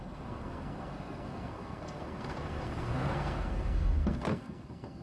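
A car driving up on a dirt road, growing louder and then stopping, followed by one sharp thump about three quarters of the way through.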